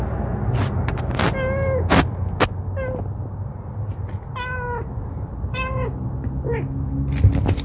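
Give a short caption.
Domestic cat giving a series of about six short meows, with scattered sharp clicks or taps between them.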